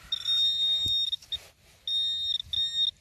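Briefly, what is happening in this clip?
Handheld metal-detecting pinpointer probe beeping as it is worked through wet sand.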